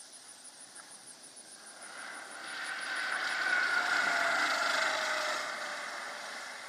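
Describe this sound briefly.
Jabiru light-sport aircraft rolling past on the runway after touchdown.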